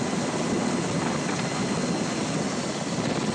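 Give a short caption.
UH-60 Black Hawk helicopter lifting off and climbing, heard from on board: a loud, steady rush of rotor and twin turboshaft engines with a constant high whine.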